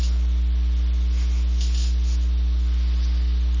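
Steady low electrical hum with a series of evenly spaced overtones, like mains hum in the audio feed. A man's voice says "alright" at the very end.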